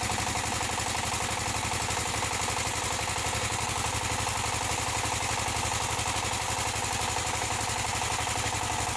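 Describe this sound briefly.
Small diesel engine of a mini crawler tractor running steadily with a fast, even knock, while its hydraulic backhoe arm is worked.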